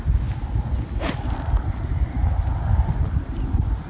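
Low, gusty rumble of wind buffeting the microphone, with one sharp click about a second in.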